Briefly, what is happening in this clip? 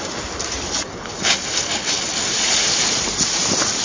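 Dry branches and fallen leaves rustling and crackling in swells as brush is pulled and dragged, with scattered sharp snaps of twigs.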